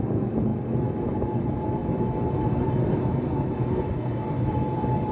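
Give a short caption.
A vehicle's motor running steadily on the move, with a low hum and a thin whine that climbs slowly in pitch.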